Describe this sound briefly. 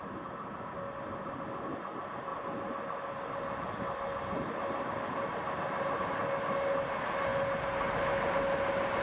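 Siemens ES 64 F4 (Class 189) electric locomotive hauling an intermodal freight train, approaching and growing steadily louder.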